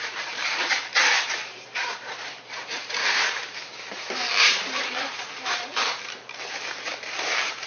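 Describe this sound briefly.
Twisting balloons being rubbed and twisted by hand: irregular rubbing and crinkling scrapes with short squeaks of stretched latex.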